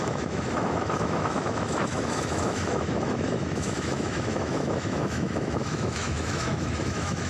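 Steady running noise of a moving vehicle and rushing air through an open window, loud and echoing inside a tunnel.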